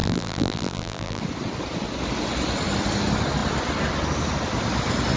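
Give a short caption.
Steady road-traffic noise: a continuous low rumble of passing cars and engines, with no single event standing out.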